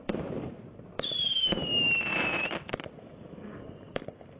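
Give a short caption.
Aerial fireworks going off one after another.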